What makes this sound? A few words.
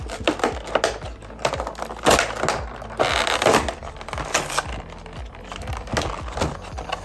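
plastic packaging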